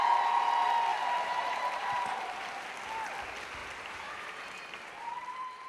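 Audience applause after a stage dance, loudest at first and gradually dying away, fading out at the end.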